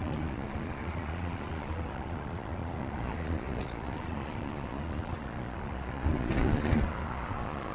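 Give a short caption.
Busy city street noise: a steady hum of traffic.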